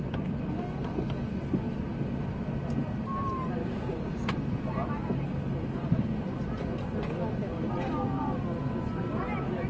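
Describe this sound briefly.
Cabin noise of an Airbus A380 taxiing after landing: a steady low rumble from the engines and the rolling aircraft, with passengers talking faintly in the background and a couple of sharp clicks.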